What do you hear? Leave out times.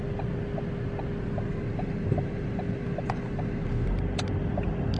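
Road noise inside a moving car.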